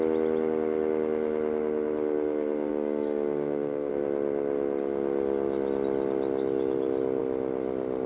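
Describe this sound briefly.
Sentry 10V mechanical outdoor warning siren winding down.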